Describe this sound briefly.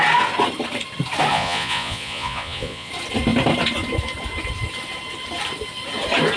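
Wet chewing and lip-smacking of a man eating meat with his fingers, with several short, louder wet smacks spread through.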